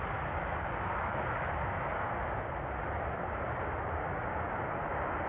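Steady jet noise from English Electric Lightning fighters as a pair take off, a continuous rushing sound with no sharp changes.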